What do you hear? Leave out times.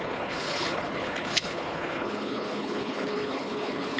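Excavator's diesel engine running steadily.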